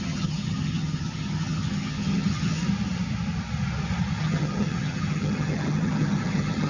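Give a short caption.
The twin Pratt & Whitney PW4060 turbofans of a Boeing 767-300ER running at high power for takeoff: a loud, steady jet noise, deepest in the low range.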